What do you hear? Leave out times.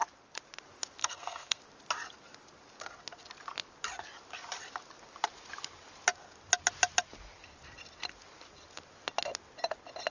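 A metal spoon stirring steeped coffee in a small metal pot, clinking against its sides again and again: the stir that lets the grounds sink.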